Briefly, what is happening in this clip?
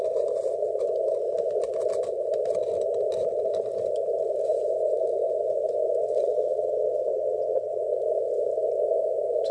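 Icom IC-7300 receiver audio through a speaker: a weak Morse code (CW) beacon keyed as a faint tone just above a narrow band of hiss, passed by a 450 Hz filter.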